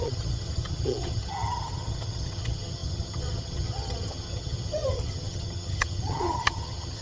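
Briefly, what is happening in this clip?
Steady high insect drone of a forest chorus, with short chirps sliding down in pitch now and then, a few brief squawk-like calls and faint clicks.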